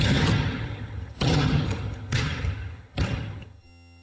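A basketball bouncing four times on a hard floor, each bounce echoing and dying away before the next, the bounces coming slightly closer together.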